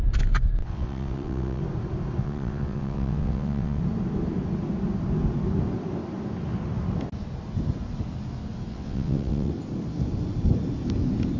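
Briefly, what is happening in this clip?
Low, steady rumble of a car rolling slowly, heard from inside the cabin, with a couple of small knocks.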